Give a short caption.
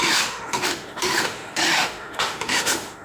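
A metal spatula scraping and stirring across a dark metal frying pan as an egg and tomato mixture cooks, in quick, irregular strokes.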